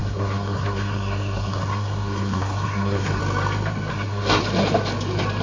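JCB backhoe loader's diesel engine running steadily while the backhoe arm digs and lifts a bucket of mud, with a brief louder clatter about four and a half seconds in.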